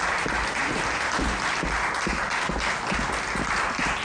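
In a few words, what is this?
audience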